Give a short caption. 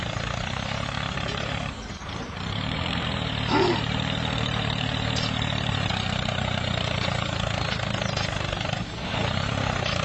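Tractor engine running steadily with a low rumble.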